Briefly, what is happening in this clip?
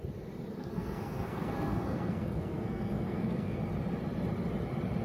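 Allegro 9538-25 explosion-proof confined space blower running with a steady whirring drone.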